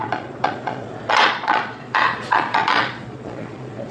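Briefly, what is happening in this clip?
Dishes clinking and clattering as a plate is taken down from a kitchen cabinet shelf, with a cabinet door knocking.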